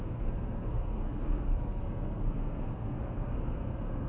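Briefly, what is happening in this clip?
Steady road and tyre noise of a Toyota Prius cruising at about 60 mph, heard from inside the cabin as a low, even rumble.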